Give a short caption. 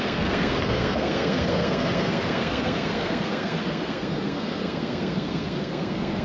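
Sea surf breaking and washing over a pebble beach in a big swell, with wind buffeting the microphone.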